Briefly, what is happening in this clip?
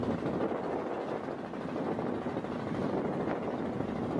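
A boat's engine running steadily under way, a constant low drone with no change in speed.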